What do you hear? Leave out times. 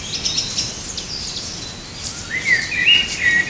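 Several songbirds singing together in woodland: many short chirps, trills and quick whistled sweeps overlapping throughout, heard through a trail camera's microphone over a faint hiss.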